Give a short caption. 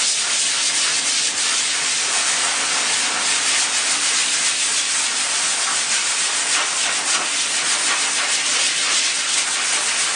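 Variable-speed pet force dryer running, a loud steady rush of air from its hose blowing through a dog's coat.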